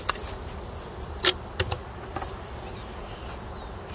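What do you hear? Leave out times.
A few short knocks and scrapes as items are picked off a wooden beehive cover and the cover is lifted away, over a faint hum of honeybees.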